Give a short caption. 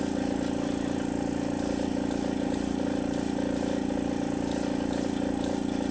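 Small air compressor running steadily to supply an airbrush, giving an even motor hum that does not change.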